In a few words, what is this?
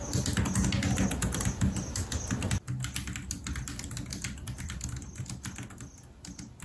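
computer keyboard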